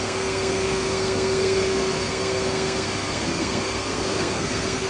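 Air-conditioning hum in a large indoor space: a steady hiss of moving air with one held mid-pitched tone.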